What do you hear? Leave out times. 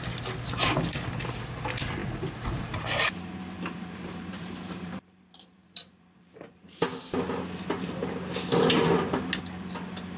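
Kitchen sounds: a pot of water simmering on an induction hob over a steady low hum.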